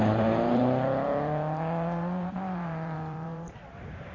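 A vehicle engine accelerating hard, its pitch rising steadily. About two and a half seconds in there is a brief break and dip in pitch, as at a gear change, then it holds steady and fades away about a second later.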